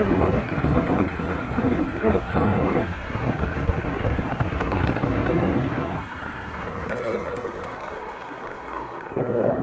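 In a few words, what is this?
wind noise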